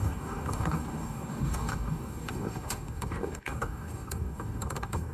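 Scattered light clicks and metal taps from tools and hands working on a car dashboard's stereo mounting bracket, over a low steady rumble.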